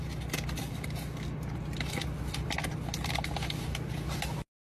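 Steady low rumble of a car interior, with scattered sharp crunching clicks of a snack being chewed. The sound cuts off suddenly near the end.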